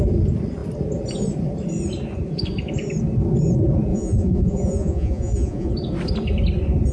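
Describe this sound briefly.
Small birds chirping in quick runs of short, high calls, over a low, uneven wind rumble on the microphone.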